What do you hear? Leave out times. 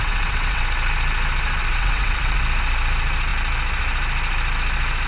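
Go-kart engine idling steadily, heard close from the kart's onboard camera, with no revving.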